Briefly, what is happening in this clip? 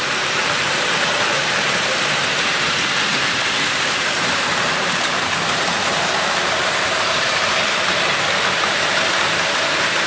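Many battery-powered Plarail toy trains running at once on blue plastic track and spiral towers: a steady, dense clatter of small electric motors and plastic wheels on the track.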